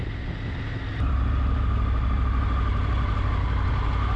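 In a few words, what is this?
motorcycle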